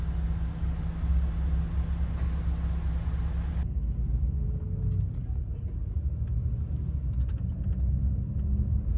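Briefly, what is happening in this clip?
Steady low rumble of an overnight highway bus on the move, heard inside the cabin.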